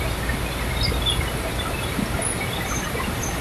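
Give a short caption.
Outdoor background noise: a low, uneven rumble that swells and fades, with faint, scattered bird chirps.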